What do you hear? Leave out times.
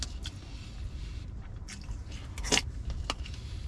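Metal spoon clicking and scraping in a plastic food container, with chewing. A steady low rumble runs underneath.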